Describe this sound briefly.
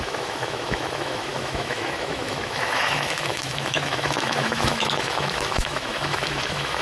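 Malpoa batter deep-frying in hot oil in a kadai: a steady sizzle that grows louder.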